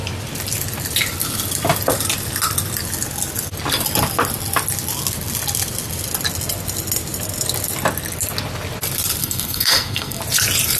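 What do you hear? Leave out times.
Pop Rocks candy crackling in the mouth: scattered sharp pops and snaps at irregular times, with wet mouth sounds.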